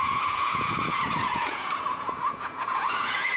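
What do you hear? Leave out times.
Electric motor and gearing of a radio-controlled car whining, the pitch rising and falling over and over as the car speeds up and slows down.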